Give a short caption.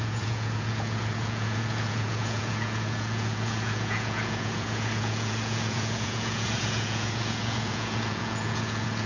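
Heavy diesel engines of a dump truck and asphalt paver running steadily while base-course aggregate is tipped into the paver.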